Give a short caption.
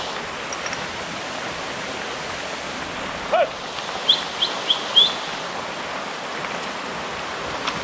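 Steady rushing of a shallow river over stones.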